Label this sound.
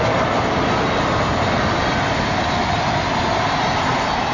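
train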